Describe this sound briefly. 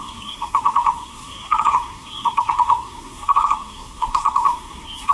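Taiwan barbet singing.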